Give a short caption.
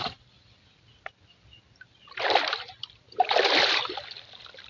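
Cast net being hauled up out of a river by hand: a series of separate water splashes and sloshes, with water running off the mesh.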